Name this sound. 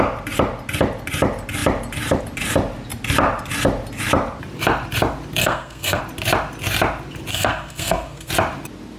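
knife chopping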